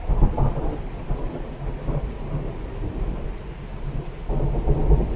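Rolling thunder rumbling low and continuously, swelling about half a second in and again near the end.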